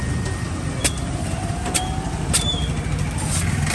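A cleaver chopping into the husk of a young green coconut: about five sharp strikes spread a second or less apart, over the steady rumble of street traffic.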